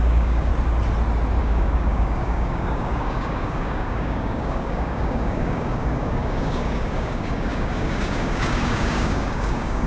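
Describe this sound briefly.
Road traffic on a city street: steady traffic noise.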